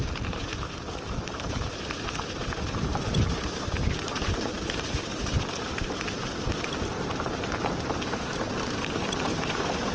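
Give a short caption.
Bicycle rolling fast down a gravel road.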